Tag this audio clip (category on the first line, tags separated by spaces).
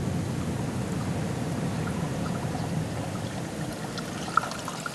Soundscapes > Nature
sound wetland ambient ambiance chile